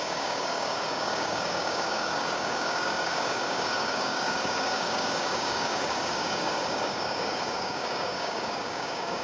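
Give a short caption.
Wind rushing over a camera mounted on a moving motorcycle, with the bike's engine running steadily underneath.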